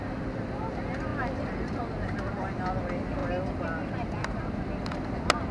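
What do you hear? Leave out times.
Steady cabin noise of an Airbus A321 airliner descending on approach: a constant rumble of engines and airflow, with voices in the cabin.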